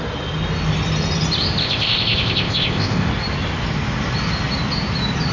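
Outdoor city ambience: a steady low hum of distant traffic, with birds chirping. About a second in, a bird gives a rapid trill of roughly ten notes a second that lasts just over a second.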